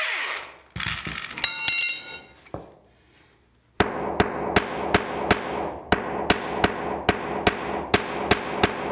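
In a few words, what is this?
tractor engine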